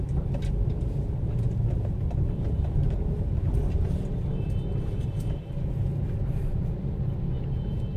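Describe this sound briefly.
Steady low rumble of a car's engine and road noise heard from inside the cabin while driving, with scattered sharp clicks.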